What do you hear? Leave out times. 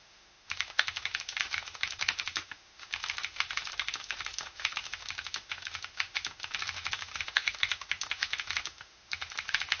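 Typing on a Leopold FC750R mechanical keyboard with Cherry MX Blue switches, its springs and stabilizers lubed: rapid runs of sharp keypress clicks, the clicky switch mechanism in every stroke. The runs break off in short pauses.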